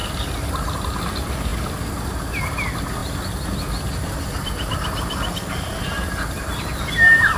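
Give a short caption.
Waterfowl calling.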